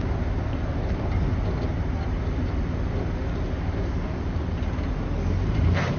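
Narrowboat diesel engine running steadily with a low rumble. A brief knock comes about five and a half seconds in.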